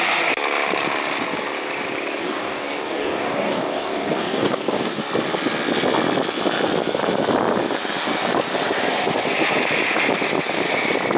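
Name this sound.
wind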